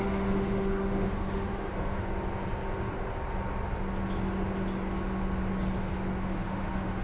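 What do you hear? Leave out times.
Tobu 10030 series electric train running at a steady pace, heard from inside the car: a steady rumble of wheels on rail with a steady low hum.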